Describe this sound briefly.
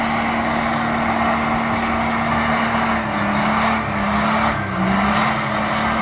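Off-road SUV engine running hard and steady under load as the vehicle climbs a muddy slope with its wheels spinning.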